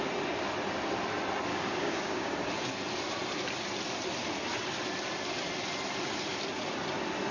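Tap water running steadily into a stainless-steel sink and splashing over hands as they rinse sea snail meat, turning hissier about three seconds in. A faint steady hum runs underneath.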